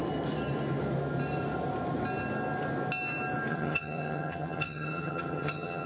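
EMD GP7 diesel locomotive's 16-cylinder two-stroke engine running with a steady low hum at close range. From about two seconds in, train wheels click over rail joints in a regular rhythm, roughly once a second.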